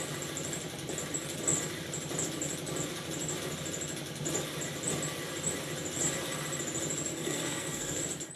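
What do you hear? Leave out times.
Sewing machine running at a steady speed, stitching a straight line through fabric, with a thin high whine over its rapid needle strokes.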